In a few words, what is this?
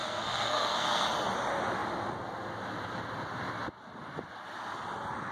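wind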